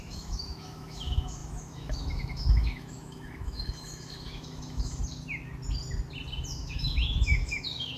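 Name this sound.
birds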